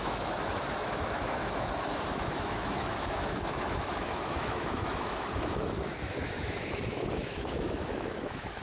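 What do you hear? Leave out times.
Steady rush of water pumped over a FlowRider surf simulator's sheet wave, with wind buffeting the microphone.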